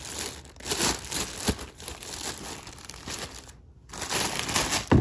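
Clear plastic bag crinkling and rustling as a Greenworks spotlight is unwrapped from it, with a short pause about three and a half seconds in, then a single sharp knock.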